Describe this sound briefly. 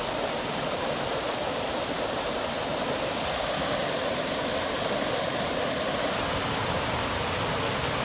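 A mountain creek rushing over rocks and small cascades.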